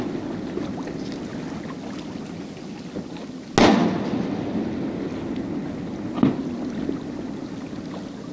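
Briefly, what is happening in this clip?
Aerial fireworks shells going off.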